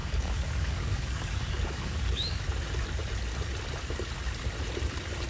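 Running water rushing steadily, with one short high chirp about halfway through. The sound fades out just before the end.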